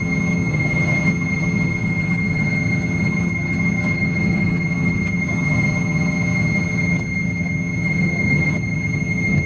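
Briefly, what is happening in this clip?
Cat 345D excavator's diesel engine running steadily, heard from inside the cab.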